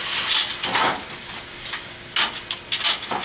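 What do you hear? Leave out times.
A heavy metal robot frame being manhandled onto wooden stands: irregular clanks, rattles and knocks of metal parts against each other and against wood.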